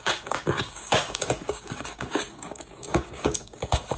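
Small cardboard mailer box handled and turned over by hand: irregular sharp taps, scrapes and crinkles of cardboard, a dozen or so, unevenly spaced.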